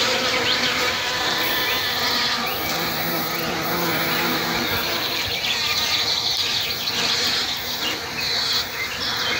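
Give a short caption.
Bees buzzing as they forage on kiwi blossoms.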